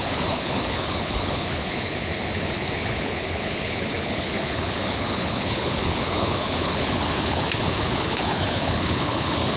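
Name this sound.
river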